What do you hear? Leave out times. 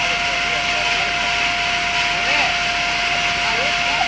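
Hitachi amphibious excavator running steadily, a constant engine noise with a high, unchanging whine.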